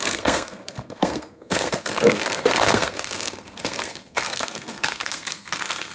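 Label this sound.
plastic bag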